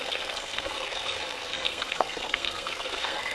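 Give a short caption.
Steady trickling of flowing water, like a small stream, running on evenly with a few faint short chirps here and there.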